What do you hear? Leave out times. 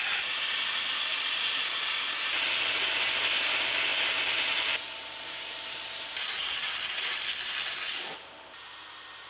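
Waterjet cutter's high-pressure water jet hissing steadily as it cuts through thick off-road truck tire tread, stepping louder and softer several times.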